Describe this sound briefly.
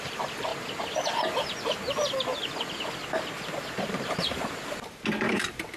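Chickens clucking.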